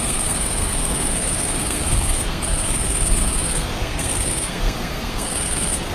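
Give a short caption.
Insect stridulating in a high, thin, steady buzz, running in long stretches broken by short gaps, over a low rumble with a few soft bumps.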